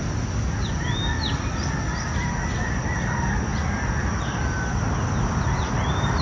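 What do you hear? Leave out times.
Outdoor ambience of a steady low background rumble.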